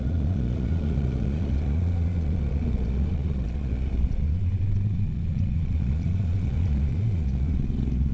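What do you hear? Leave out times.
TGB Blade 1000 quad bike's engine running while the ATV cruises on a road, heard from on board with wind rush over the camera.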